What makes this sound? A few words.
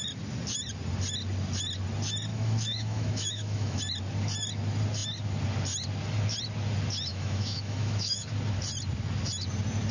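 nestlings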